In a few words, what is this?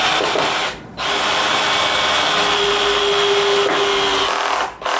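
cordless drill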